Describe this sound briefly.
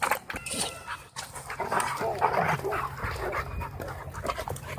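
Dogs lapping water from a plastic bowl, a rapid run of wet laps.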